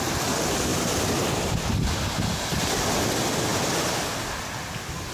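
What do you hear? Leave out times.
Small waves breaking and washing up a pebble beach.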